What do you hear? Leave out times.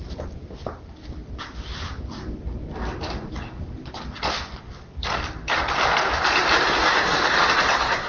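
Clicks and knocks of a fabric-covered stage-set panel being handled.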